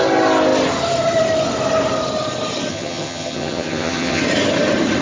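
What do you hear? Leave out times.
Grade-crossing warning bell ringing.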